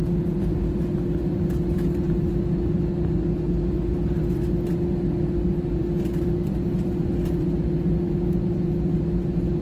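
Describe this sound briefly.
Airliner's jet engines at taxi power, heard inside the cabin: a steady low drone with an unchanging hum, the engines not yet spooled up for the take-off roll.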